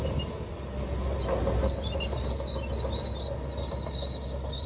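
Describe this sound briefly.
Small crawler bulldozer's diesel engine running under load as it pushes dirt and rocks, with the steel tracks clanking and a wavering high squeal throughout.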